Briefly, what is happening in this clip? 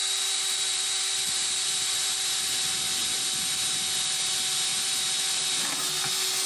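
Makita LXT cordless drill drilling bolt holes through the boat's fibreglass, running at a steady whine in three long runs with two short pauses, each run spinning up quickly as it starts.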